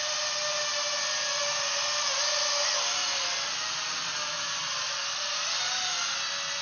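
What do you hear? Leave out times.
Small electric motors and propellers of a toy remote-control quadcopter whining steadily in flight. The pitch wavers up and down as the throttle changes while it manoeuvres.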